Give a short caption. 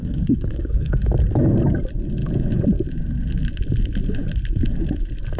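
Water sloshing and gurgling right at a spearfisher's camera in the sea, with several louder surges of churning water.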